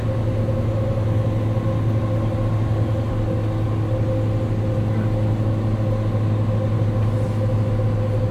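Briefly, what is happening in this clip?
Inside the motor car of a JR 189-series electric train (MoHa 189-20) running at a steady speed: a steady hum from its MT54 DC traction motors and gearing over the noise of wheels on rails.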